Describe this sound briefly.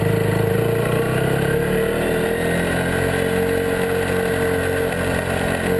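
Motorbike engine running while riding, its pitch rising and falling with the throttle.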